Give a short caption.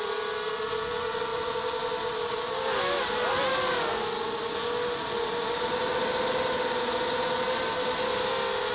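Brushless motors and propellers of a ZMR250 racing quadcopter, heard up close from its onboard camera: a steady buzzing whine whose pitch wavers and briefly splits into two tones several times as the throttle and attitude change in flight.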